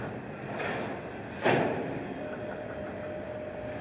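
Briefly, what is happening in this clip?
Double-stack intermodal freight cars rolling past, wheels on rail giving a steady rumble that swells and eases.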